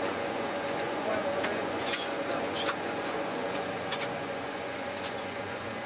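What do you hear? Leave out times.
Boeing 737 cockpit noise: a steady hum and hiss of the engines and air systems, with a thin steady whine, broken by scattered sharp clicks.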